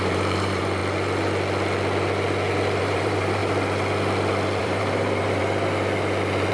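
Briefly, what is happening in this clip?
Fiat 850 four-wheel-drive tractor's diesel engine running steadily as it hauls a trailer through floodwater.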